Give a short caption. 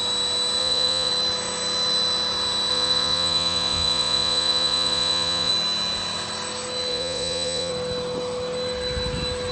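Electric air pump, run off the car's charger socket, running steadily with a high whine and rushing air as it inflates a large inflatable camel float.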